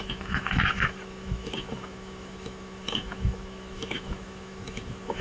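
Scattered faint clicks of a computer mouse and keyboard, a small cluster about half a second in and single clicks later, over a faint steady electrical hum.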